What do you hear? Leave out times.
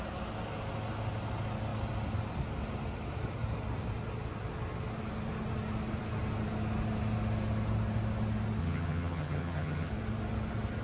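Volvo FM 300 garbage truck's diesel engine idling steadily with a low, even hum that grows louder and softer by turns.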